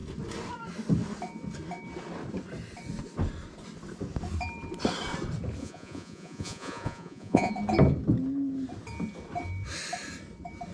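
Goats bleating in a barn, with rustling and a sharp knock about seven and a half seconds in.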